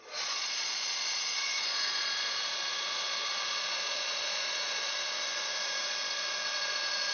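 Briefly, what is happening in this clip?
Electric log splitter's motor and hydraulic pump running loud and steady as the ram presses a thick log against the wedge without splitting it.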